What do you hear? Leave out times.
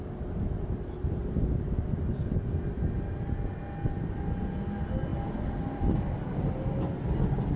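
Low-floor city tram rolling past at close range.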